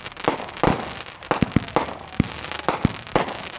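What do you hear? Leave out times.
Aerial fireworks bursting in quick succession.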